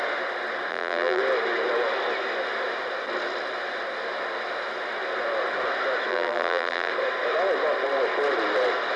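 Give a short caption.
CB radio receiver hissing with loud, steady band static, rough band conditions.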